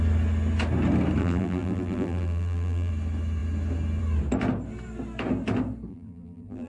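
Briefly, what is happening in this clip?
Flatbed tow truck running, a steady engine drone with a steady hum over it that jumps abruptly in level a few times.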